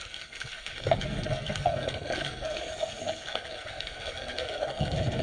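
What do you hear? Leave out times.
A scuba diver breathing through a regulator underwater.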